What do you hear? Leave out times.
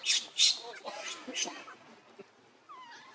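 Newborn macaque crying in distress.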